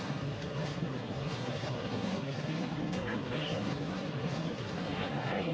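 Steady low rumbling hiss of a car cabin with the air conditioning running, with faint murmuring about halfway through and again near the end.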